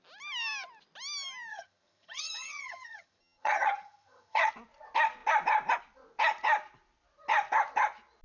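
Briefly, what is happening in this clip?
A run of different animal calls.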